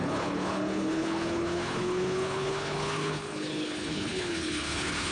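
A car engine revving steadily upward at full throttle in a dyno pull, then cutting off abruptly about three seconds in and dropping back to a lower, falling engine note.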